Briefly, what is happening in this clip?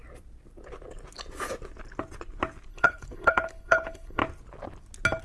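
Close-miked chewing of mutton curry and rice, with a wooden spoon scraping and knocking against a glass bowl as food is scooped.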